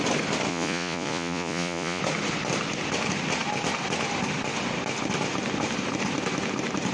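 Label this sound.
gunfire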